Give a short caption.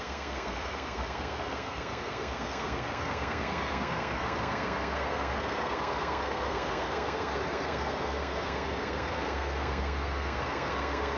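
KiHa 185 series diesel railcar running slowly on the line: a steady low diesel engine rumble with wheel and rail noise, growing louder as the train draws close and passes.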